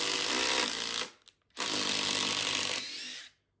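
Two Makita cordless impact drivers, a 40V XGT and an 18V, hammering together as they back long screws out of a wood round. They stop about a second and a quarter in, then run again for about two seconds, with a rising whine near the end before they cut off.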